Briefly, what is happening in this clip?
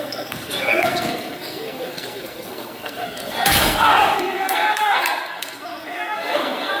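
Basketball game in a gym: the ball bouncing on the court amid crowd voices.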